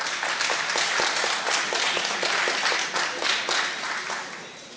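Audience applauding, dense clapping that starts at once and dies away near the end.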